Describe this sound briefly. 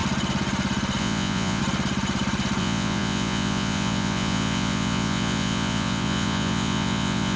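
Gas engine of a Woodland Mills portable bandsaw mill running steadily.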